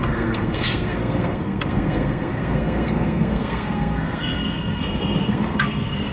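Sharp metal clicks of a folding portable butane stove's stainless pot supports being swung open, once about a second in and twice near the end, over a steady low rumble.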